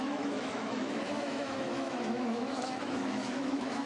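Engines of several short-course off-road race trucks running hard as they race around the dirt track, a steady loud engine noise whose pitch wavers up and down as the drivers get on and off the throttle.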